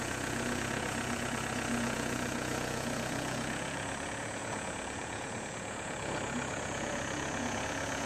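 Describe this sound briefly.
Yanmar B7 mini excavator's diesel engine running steadily while the machine digs.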